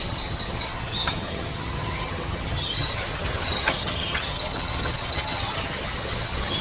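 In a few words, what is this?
water splashing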